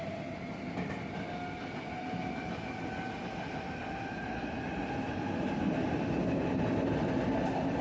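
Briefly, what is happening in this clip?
Tokyo Metro 07 series subway train accelerating on its VVVF inverter drive.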